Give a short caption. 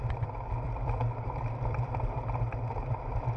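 Steady, loud, muffled rumble of a bicycle rolling along a concrete path, picked up by a camera mounted on its handlebar: tyre and road vibration mixed with wind noise, with no distinct separate events.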